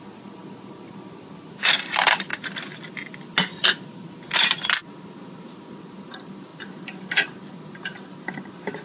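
Metal parts of a homemade nitinol heat engine clinking and clattering against stainless steel bowls. Several short bursts of clatter come in the first half, then lighter scattered clicks with one sharper clink.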